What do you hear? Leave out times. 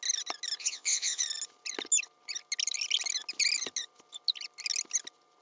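Rapid, irregular high squeaks and chirps, with a few sharp clicks, from stretchy strips being pulled and wound by hand onto a ball.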